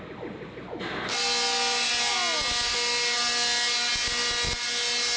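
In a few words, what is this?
Tesla coil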